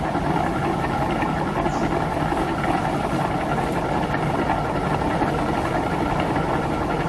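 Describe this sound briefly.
Small gamma-type Stirling engine running steadily, a continuous even mechanical sound with no change in speed.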